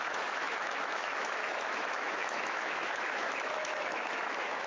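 Audience of children and adults applauding steadily.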